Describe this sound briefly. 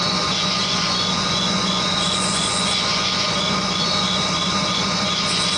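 Night insects calling.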